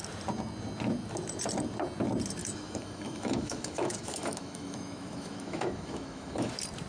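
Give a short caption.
Keys jangling on a ring and a key working in the pickup's driver's door lock: a string of short metallic clicks and clinks.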